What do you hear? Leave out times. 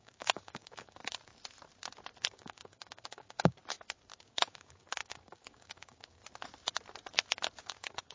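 Wood campfire crackling.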